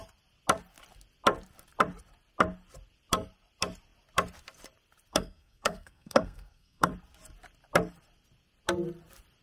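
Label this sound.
wood striking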